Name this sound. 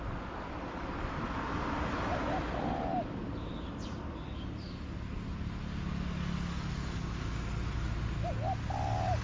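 dove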